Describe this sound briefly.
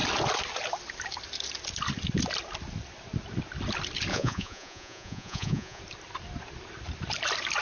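Hands splashing and sloshing in shallow water, with water trickling back off a cupped hand. It comes in bursts.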